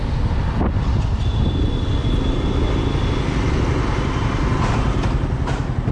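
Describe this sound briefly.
A Yamaha R15's single-cylinder engine runs as the motorcycle rolls and slows through town traffic, with steady wind and road noise on the camera microphone.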